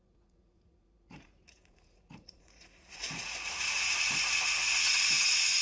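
Steam wand of a Calphalon Temp iQ espresso machine hissing steadily into the drip tray, starting about three seconds in after a few faint ticks, as the machine heats up for steaming and vents steam.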